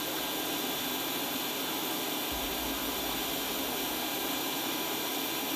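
AH-64 Apache helicopter's turbine running on the ground: a steady rushing noise with a thin, high whine held at a constant pitch.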